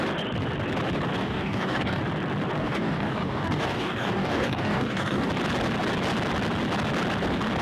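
Mascletà firecrackers: a rapid, unbroken barrage of bangs so dense that they run together into one continuous, very loud din, with white crackling bursts going off overhead.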